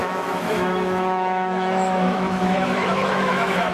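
Rallycross cars, a BMW 3 Series and a hatchback, racing side by side with their engines held at high revs in a steady, loud note.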